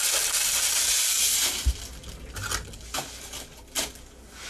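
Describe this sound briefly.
Crinkling and crumpling of packaging being handled and cleared off a table, in two long stretches, with a few sharp thumps of objects being set down or moved.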